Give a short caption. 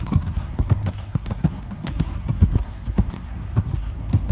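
Hoofbeats of a ridden American Saddlebred gelding on sand arena footing: a continuous run of hoof strikes over a low steady rumble.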